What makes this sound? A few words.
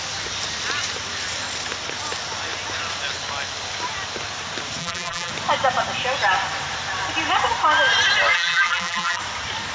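horse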